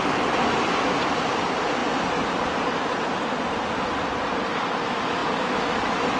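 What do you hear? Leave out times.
Barents Sea surf washing onto a pebble shore.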